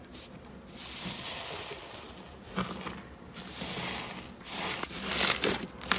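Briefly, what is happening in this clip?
Hands squeezing, pressing and pulling apart a tub of thick yellow slime over clear green slime, making a crackling, crunching squish. The crackles grow louder and sharper.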